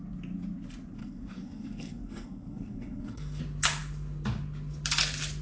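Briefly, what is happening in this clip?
Cabbage leaves being torn by hand, a run of crisp snaps and crunches over a steady low hum.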